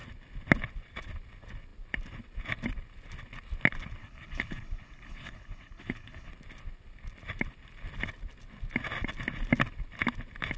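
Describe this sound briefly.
Irregular knocks, clicks and rustles of handling and movement picked up by a body-worn camera as an angler walks and handles a freshly caught rainbow trout, over a low rumble of wind on the microphone.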